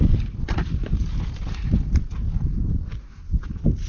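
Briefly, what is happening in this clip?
Wind buffeting the microphone as an uneven low rumble, with scattered knocks and rustles of pots and other objects being handled.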